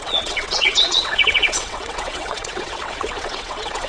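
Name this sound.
bird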